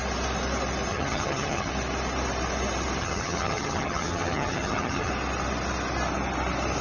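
Farmtrac 6055 tractor's diesel engine running steadily as the tractor pulls a rear-mounted implement across a dry field.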